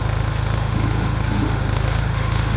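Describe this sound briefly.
Mahindra tractor's diesel engine running steadily under load, pulling a cultivator through dry soil. It grows gradually louder as the tractor comes closer.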